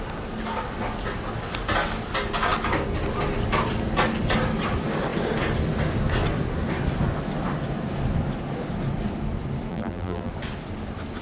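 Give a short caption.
Footsteps walking on pavement.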